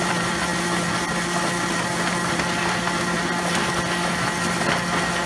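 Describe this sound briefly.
Drum-style chicken plucker's electric motor spinning its rubber-fingered drum with a steady hum, while a garden hose sprays water into the drum with a constant hiss and scattered light knocks.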